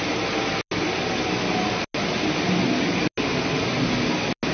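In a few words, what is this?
background noise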